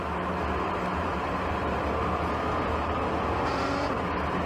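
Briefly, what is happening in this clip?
Car engine and road noise heard from inside the cabin.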